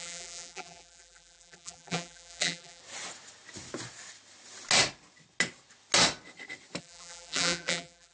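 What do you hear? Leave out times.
Ball bearing being knocked down into a steel lathe headstock housing.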